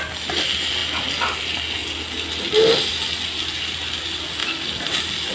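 Shakshuka's tomato sauce and eggs sizzling with a low, steady crackle in a frying pan on the stove, with a sharp knock about two and a half seconds in.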